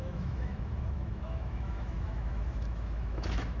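Ram Power Wagon's 6.4-litre Hemi V8 idling, a steady low rumble heard inside the cab, while the truck holds a cable-tethered 5,000-pound wall it has just lifted. A brief rustle or knock comes about three and a half seconds in.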